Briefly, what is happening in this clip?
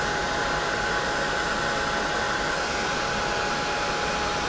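Ranger Heat It craft heat gun running steadily: a hiss of blown air with a steady whine, melting embossing powder on a small metal gear.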